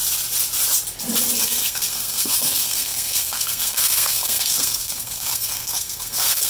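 Plastic packaging crinkling and rustling in the hands as a well-wrapped console is unwrapped, with a sharp click near the end.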